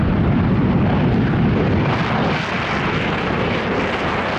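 B-1B Lancer bomber taking off, its four afterburning turbofan engines at full power giving a loud, steady jet roar as it climbs away.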